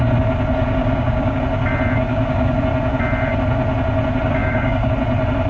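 A steady low hum and rumble with a few held tones, from a car radio tuned to AM with the car running. Three short two-note beeps come about a second and a half apart in the middle.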